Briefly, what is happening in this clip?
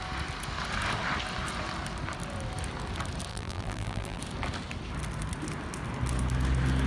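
A car tyre burning in a rubbish fire, crackling with scattered small pops over a soft hiss.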